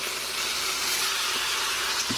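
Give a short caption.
Soy-sauce-coated pork steaks sizzling in hot sesame oil in an Instant Pot's stainless steel inner pot on sauté.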